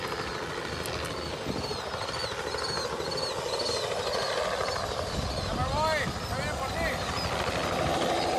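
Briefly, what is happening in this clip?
A helicopter flying over.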